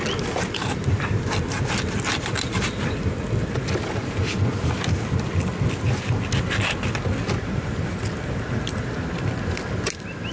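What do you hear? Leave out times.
Roasted waterhen being torn apart by hand: scattered small clicks and crackles of skin and bone over a steady low rumble.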